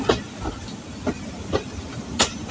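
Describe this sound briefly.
Passenger carriage wheels of a moving train clattering over rail joints and pointwork: irregular sharp clicks and clunks over a steady low rumble.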